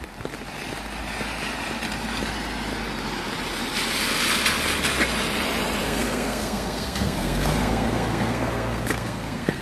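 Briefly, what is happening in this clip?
A vehicle passing on a wet road.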